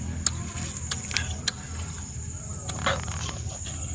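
Close-up chewing of crisp, raw bilimbi fruit, with scattered short, sharp crunches and mouth clicks.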